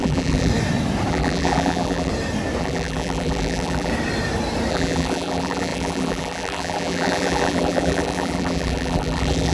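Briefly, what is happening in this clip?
Freight cars of a CSX intermodal train rolling past close by: a steady rumble of steel wheels on rail, with the loudness swelling and dipping slightly as the cars go by.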